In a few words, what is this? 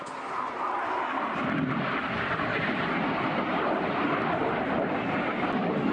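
jet aircraft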